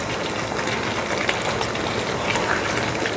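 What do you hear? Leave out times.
Thick beef stew simmering faintly in a pan.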